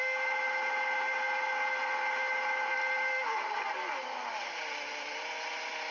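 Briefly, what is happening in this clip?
Formula 1 car engine running with a high, steady pitch.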